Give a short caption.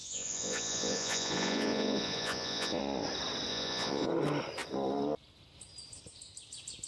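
A string of different animal calls spliced one after another. First a wavering, neigh-like call.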